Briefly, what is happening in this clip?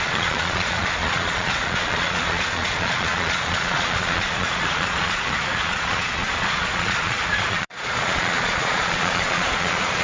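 Power loom with a lappet attachment weaving, a loud, steady, rapid mechanical clatter.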